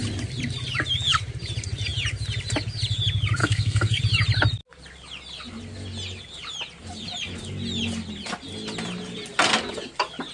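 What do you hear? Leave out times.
Chickens clucking amid many quick, high chirps.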